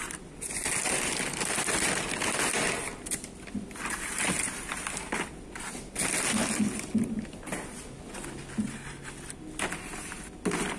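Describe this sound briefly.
Cardboard product boxes being handled and shuffled against each other: irregular rustling and crinkling of the paperboard with scattered taps and clicks.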